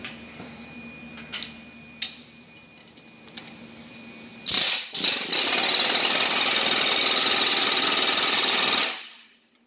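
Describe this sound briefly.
Pneumatic air hammer running in four bursts.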